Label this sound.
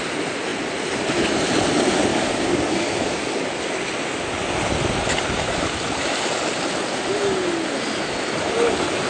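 ocean waves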